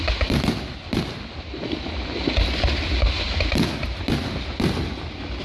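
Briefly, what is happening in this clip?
Fireworks display: aerial shells and comets firing and bursting in quick succession, a dense run of sharp bangs, some in tight clusters, over a low rumble.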